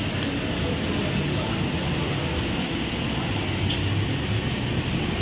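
A steady low rumbling noise with no distinct events, strongest in the bass, swelling slightly toward the end.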